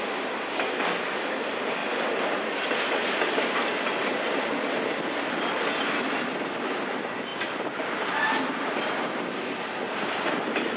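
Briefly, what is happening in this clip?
Double-stack intermodal freight train's well cars rolling past at speed: a steady rumble of steel wheels on rail, with a continual clattering clickety-clack.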